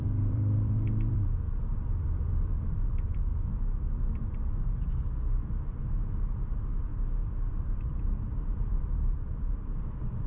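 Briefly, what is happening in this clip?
Cabin sound of a 2024 Audi S3 on the road.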